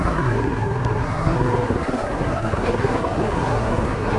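Motorcycle engine running steadily in first gear as the bike wades through a flowing river, with water rushing and splashing around the wheels.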